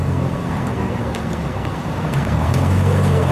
鹿野村, Luye Township - A small village in the evening
A small village in the evening, Traffic Sound
Zoom H2n MS +XY